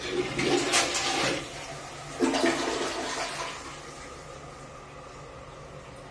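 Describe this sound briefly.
Toilet flushed with its dual-flush push button.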